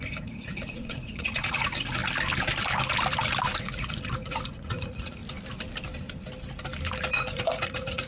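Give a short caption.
Wire whisk beating a thin, milky egg-and-sugar mixture in a glass bowl.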